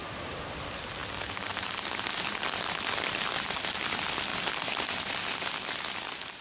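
Rain pattering and splashing on standing water, a dense patter of many drops. It grows heavier and louder about one and a half seconds in, then fades out quickly at the end.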